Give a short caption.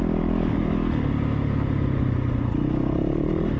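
Dense frog chorus: many frogs calling continuously in a loud, overlapping drone.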